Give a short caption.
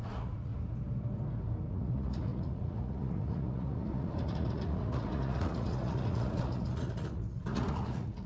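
Kiddie roller coaster train heard from the front seat.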